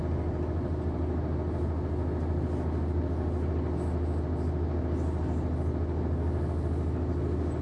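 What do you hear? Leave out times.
The Cummins ISC straight-six diesel of a 1999 NovaBus RTS transit bus, heard from on board, running with a steady low drone.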